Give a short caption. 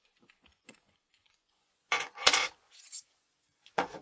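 Mini lathe running and turning a metal workpiece.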